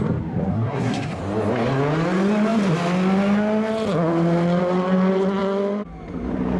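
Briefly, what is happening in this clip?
Citroën C3 Rally2's turbocharged four-cylinder engine accelerating hard.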